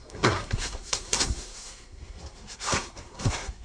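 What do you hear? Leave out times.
Trading-card boxes and packaging being handled on a tabletop: a run of taps, knocks and rustles.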